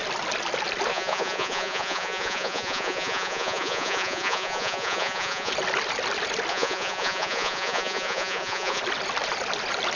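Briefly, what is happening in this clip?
Steady rushing of running water like a stream, even and unchanging, with no deep rumble beneath it. It is the bed of sound that carries a subliminal track's hidden messages.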